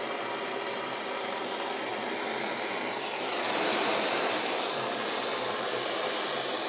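Gas burner flame burning with a loud, steady rushing hiss, heating the hot end of a small alpha-type Stirling engine; the tone of the rush shifts a little about halfway through.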